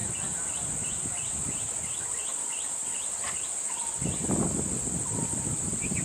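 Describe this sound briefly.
Steady high-pitched insect drone.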